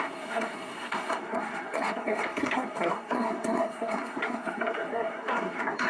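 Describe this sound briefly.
Thumb screws being turned out by hand from the metal handle bracket on top of a haze machine's steel case: a dense run of small metallic clicks, ticks and rattles.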